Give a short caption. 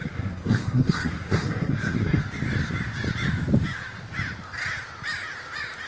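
A large flock of American crows cawing constantly, many calls overlapping.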